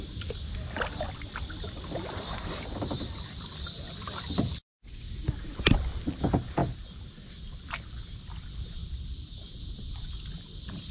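Water lapping and splashing around a small boat moving along a river, with scattered drips and knocks and wind rumbling on the microphone. The sound breaks off for a moment near the middle.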